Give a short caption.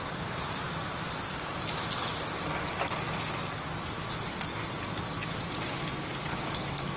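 Steady outdoor background noise with a low hum and a few faint, scattered clicks.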